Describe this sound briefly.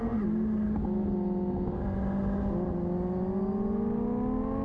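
Supercharged 998 cc four-cylinder engine of a Kawasaki Ninja H2 accelerating hard through the gears.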